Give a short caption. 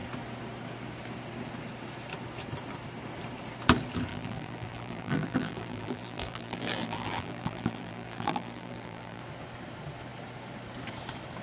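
Scattered clicks, taps and rustles of a cardboard box and a plastic tube being handled, over a steady low hum and hiss.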